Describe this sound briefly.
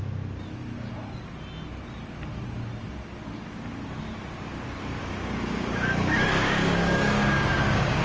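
Road traffic rumbling steadily.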